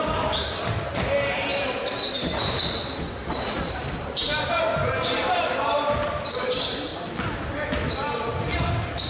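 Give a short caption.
Basketball game sound in a gym with a lively echo: a ball bouncing on the hardwood floor as players dribble, with voices of players and spectators calling out throughout.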